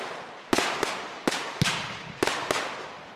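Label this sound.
fireworks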